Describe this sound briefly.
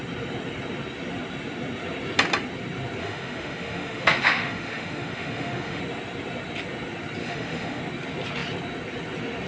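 Steady rushing noise of a large aluminium pot of dal and rice cooking over the heat, with four short sharp metallic clinks of utensils against the pot, the last as a ladle goes in to stir.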